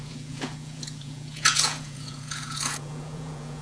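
A few short crunching, crackling sounds, the loudest about one and a half seconds in and another cluster near three seconds, over a low steady hum.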